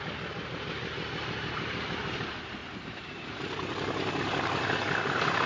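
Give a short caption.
A Class 14 diesel-hydraulic shunter runs past close by with a train of wagons, its wheels clicking over rail joints.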